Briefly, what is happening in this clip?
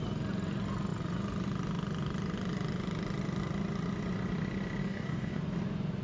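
Steady motor-vehicle noise: motorcycle engines running alongside a moving pack of bicycles, under a constant rumble of wind on the microphone of a camera riding with the pack.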